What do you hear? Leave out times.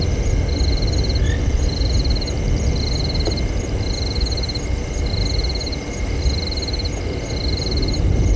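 A frog calling at night.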